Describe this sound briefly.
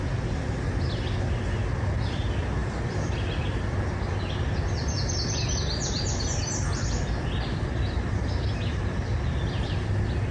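Steady low rumble of a car rolling slowly along a road, with birds calling outside.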